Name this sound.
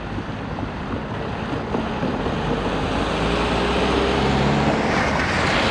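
crossing bell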